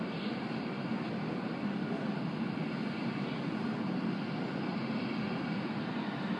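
Steady low rumble of an R160 subway train approaching through the tunnel, still some way off.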